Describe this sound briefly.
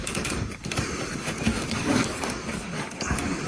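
Hands fitting a plastic armor piece onto an action figure, pressing its pegs into holes: faint scattered clicks and rubbing of plastic.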